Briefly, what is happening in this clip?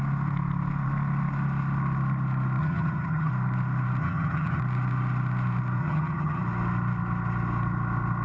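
Motorcycle engine heard from the riding bike itself.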